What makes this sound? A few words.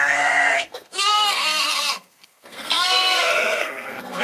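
sheep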